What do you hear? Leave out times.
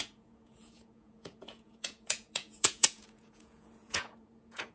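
Eyeshadow palette being handled: irregular sharp clicks and crackles of cardboard and paper as the protective paper is pulled off its mirror.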